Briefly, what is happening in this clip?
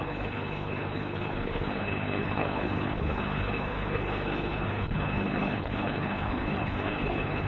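ZMR-250 racing quadcopter's brushless motors and propellers buzzing loudly, the pitch wavering up and down as the throttle changes, with a thin steady high whine on top.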